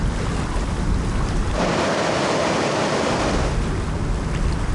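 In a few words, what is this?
ocean surf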